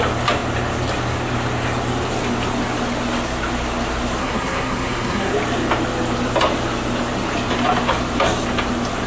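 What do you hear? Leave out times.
Aquarium water splashing and dripping in short, irregular bursts as a fine-mesh fish net is swept through a tank and lifted out, and fry are tipped into a bucket of water. A steady low hum runs underneath.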